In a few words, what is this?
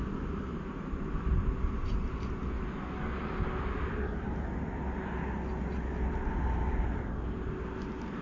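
outdoor ambience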